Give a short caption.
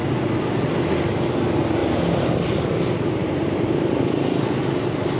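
Motorbike engine running steadily while riding through city traffic, with other motorbikes and cars around.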